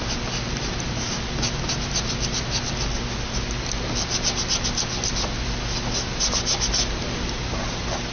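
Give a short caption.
Flat paintbrush scrubbing acrylic paint onto canvas.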